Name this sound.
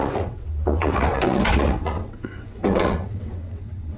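car bumper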